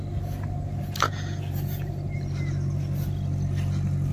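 A steady low engine drone, with one sharp click about a second in.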